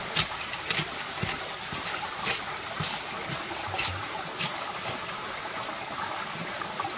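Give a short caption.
Hand weeding with a small garden tool.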